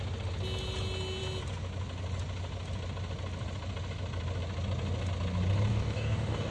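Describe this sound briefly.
Diesel engines of a JCB backhoe loader and a Mahindra 275 DI tractor running steadily.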